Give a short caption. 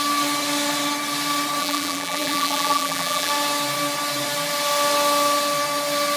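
Spindle of an fbots fcarve gantry CNC router running at a steady whine.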